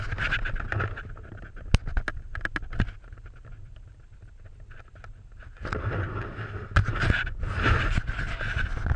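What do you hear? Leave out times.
Wind buffeting the camera's microphone as a low rumble, with two louder gusty stretches, and scattered knocks and rubbing as the camera is picked up and handled.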